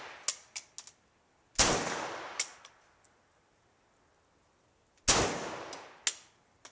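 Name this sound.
rifle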